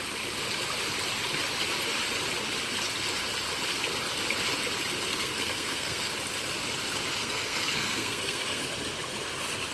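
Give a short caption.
A river's current flowing steadily, the water swirling past a snag of branches at the bank.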